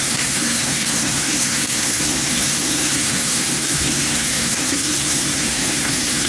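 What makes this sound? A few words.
frying onions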